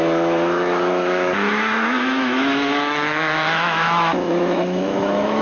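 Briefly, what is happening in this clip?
Off-road race vehicle engines accelerating hard.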